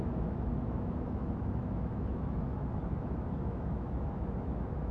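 Steady low rumble of a train running by, with a faint steady hum that fades out near the end.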